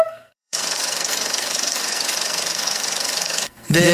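A held flute note fades out. After a short gap, a steady, fast rattling mechanical buzz runs for about three seconds and then stops abruptly.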